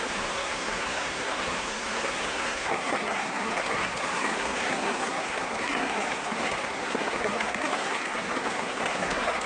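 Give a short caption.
Shallow, rocky mountain creek running steadily over stones.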